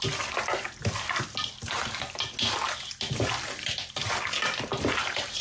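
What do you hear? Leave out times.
Hands kneading and squishing raw pork pieces in a thick spiced marinade of ginger-garlic paste and gram flour.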